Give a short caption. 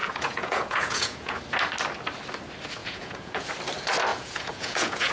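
Sheets of paper rustling in several short bursts as pages are handled and turned.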